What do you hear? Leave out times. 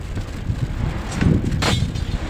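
Uneven low rumble with wind buffeting the microphone, from a bike moving along a rough dirt road.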